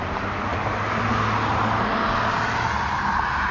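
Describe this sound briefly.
Wind buffeting the microphone of a camera riding on a moving bicycle, with road traffic alongside.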